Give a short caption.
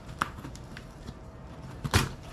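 A cardboard box and its packaging being cut open with a box cutter and handled: scattered, irregular sharp clicks and knocks, about seven loud ones, with softer rustling between.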